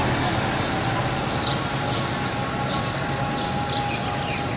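Steady outdoor road noise with a low hum, and short high chirps repeating from about one and a half seconds in.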